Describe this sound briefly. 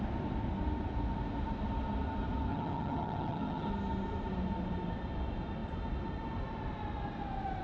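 Electric trains' traction motors whining over a steady rumble of the trains in the station.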